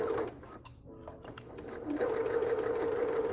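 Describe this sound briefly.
Janome Magnolia 7330 electric sewing machine stitching.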